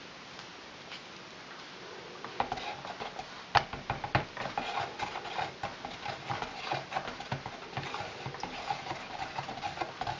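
Stick (immersion) blender starting about two and a half seconds in and running in freshly combined oils and lye solution, bringing the raw soap batter to emulsion. Its steady hum is overlaid with many small clicks and knocks of the blender head against the plastic bowl.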